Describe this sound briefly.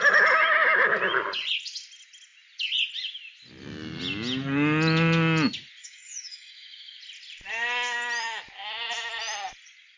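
Farm animal calls.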